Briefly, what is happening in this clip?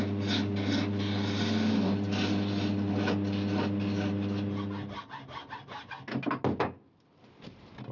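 Wood lathe motor starting up and running with a steady hum while a hand-held gouge cuts a spinning wooden scythe-nib blank, giving an uneven scraping, rasping cutting noise.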